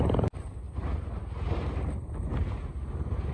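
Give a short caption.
Motorcycle engine running with a steady pulsing beat, mixed with wind noise on the microphone.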